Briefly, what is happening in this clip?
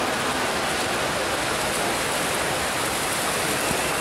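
Steady natatorium ambience during a freestyle race: a continuous hiss of spectators and swimmers' splashing, with no single event standing out.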